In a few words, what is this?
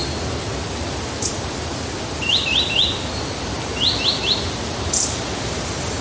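songbird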